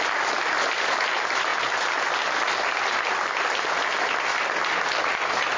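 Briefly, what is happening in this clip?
Audience applauding, a dense and steady sound of many people clapping.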